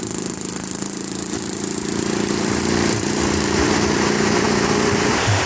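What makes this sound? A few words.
engine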